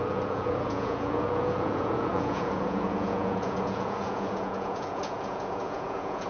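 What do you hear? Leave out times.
Inside a moving city bus, its drivetrain gives a steady hum with light rattles.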